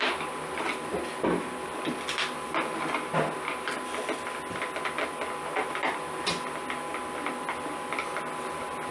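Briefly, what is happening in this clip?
Small screwdriver driving screws into the plastic casing of an Orpat OCH-1400 convector heater.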